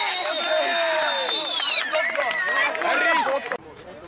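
Spectators shouting and cheering at a rugby try being scored, several voices at once, with one long high-pitched cry held for about two seconds. The noise cuts off abruptly just before the end.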